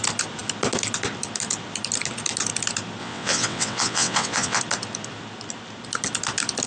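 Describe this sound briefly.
Typing on a computer keyboard: runs of quick key clicks.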